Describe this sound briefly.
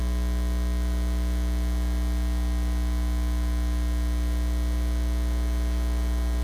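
Steady low mains hum in the sound system, unchanging, with nothing else heard.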